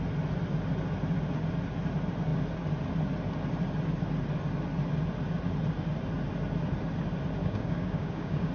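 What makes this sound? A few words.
boiling water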